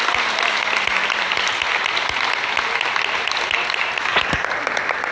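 Audience applauding: a dense patter of hand claps that thins out toward the end.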